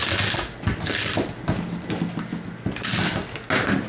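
Stampin' Up! SNAIL adhesive tape runner drawn across paper in three short strokes, the last near the end, laying down double-sided tape.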